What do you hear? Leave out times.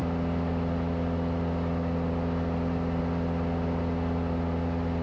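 Cessna airplane's engine droning steadily at a constant speed, heard from inside the cabin as a loud, low, even hum.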